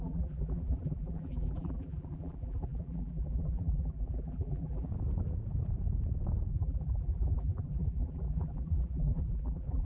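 Wind buffeting the microphone of a camera on a parasail bar in flight: a steady low rumble.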